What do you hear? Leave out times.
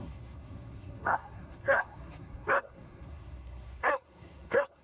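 Rough Collie barking close by.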